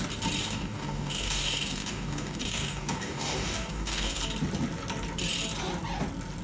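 Bicycle freewheel ratcheting in short bursts, about seven in a row with brief gaps, as the cranks and chain are turned by hand on a Birdy 1 folding bike.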